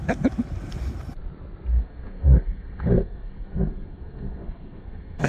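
A voice played back slowed down, deep and drawn out: three or four low bursts about half a second apart, the rider's laughter in a slow-motion replay.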